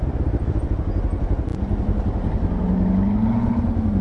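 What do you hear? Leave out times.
Motorcycle engine heard from the bike while riding through city traffic, likely a Kawasaki ER-5 parallel twin, revving up and down between gears several times.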